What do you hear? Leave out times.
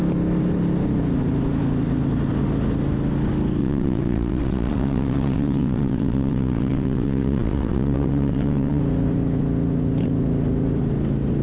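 A motorcycle engine running under way at road speed.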